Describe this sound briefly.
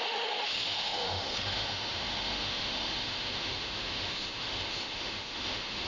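A 454 big-block V8 in a GMC 3500 truck.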